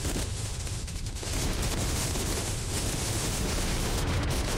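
Wind buffeting the microphone of an action camera mounted at the front of a moving Isuzu pickup truck: a loud, steady rush with the truck's road noise underneath, easing briefly about a second in.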